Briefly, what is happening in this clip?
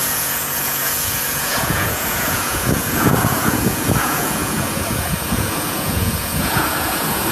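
Pressure washer running steadily, its spray hissing against a car's bodywork.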